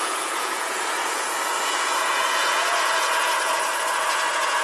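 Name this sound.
model helicopter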